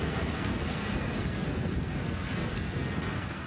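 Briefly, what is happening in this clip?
Mine winding tower collapsing after explosive demolition: a loud, heavy rumble.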